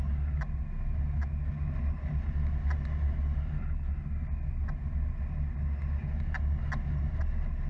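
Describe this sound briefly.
Wind buffeting the microphone of a paraglider's follow-cam in flight: a loud, steady low rumble, with scattered faint ticks.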